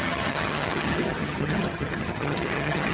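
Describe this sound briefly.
Weeds and brush rustling and scraping as two people haul a canoe down a steep, overgrown bank.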